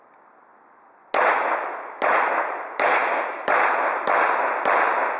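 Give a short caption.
Handgun shots fired at practical-shooting targets.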